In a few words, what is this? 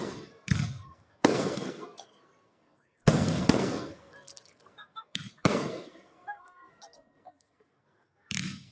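fireworks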